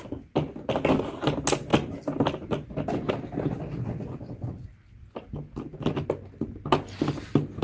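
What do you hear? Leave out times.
Puppy dragging and pushing a plastic bucket across stone paving: irregular knocks and thumps of the bucket on the tiles with scraping between, a few sharp knocks much louder than the rest.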